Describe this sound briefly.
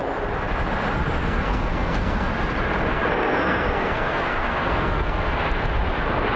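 Jet airliner engines at high power.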